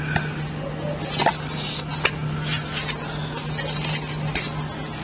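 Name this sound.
paper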